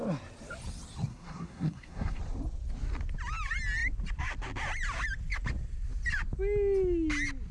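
A ride down a plastic playground slide: rustle, knocks and a low wind rumble on the microphone. Over it come a small child's high squealing cries, one about halfway through and a longer falling one near the end.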